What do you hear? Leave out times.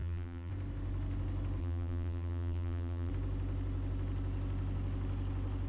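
Narrowboat's diesel engine running steadily while cruising.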